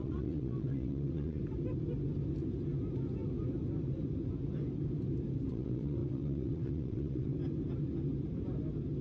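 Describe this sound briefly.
Airliner cabin noise in flight: a steady, loud drone of jet engines and airflow heard from inside the passenger cabin, with no change in level.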